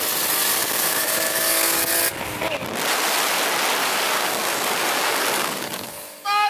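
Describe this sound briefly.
Cars driving at speed.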